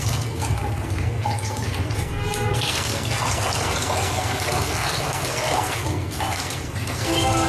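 Running water splashing steadily while budgerigars are given a bath.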